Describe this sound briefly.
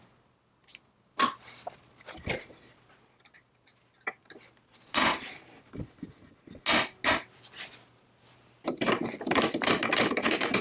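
Cast-iron and steel parts of a 1950s Foley Automatic Filer saw sharpener being handled and fitted together by hand: scattered metal clicks and knocks with short pauses between them.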